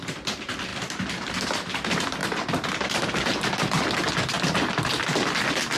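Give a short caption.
Many tap shoes striking a wooden studio floor at once as a group of tap dancers dances together.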